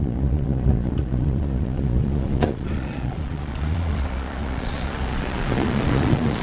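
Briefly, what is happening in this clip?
Wind buffeting the microphone over the steady rumble of an Alpsee Coaster alpine-coaster sled running on its steel rails.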